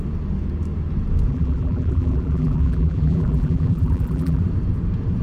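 Steady low engine and road rumble inside a moving car's cabin. Right at the start a short burst of hiss comes from the CB radio's speaker as the incoming transmission ends.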